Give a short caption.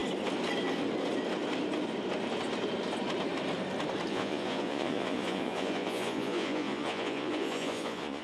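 Northwestern Pacific diesel freight locomotives sounding a multi-note air horn: a short blast.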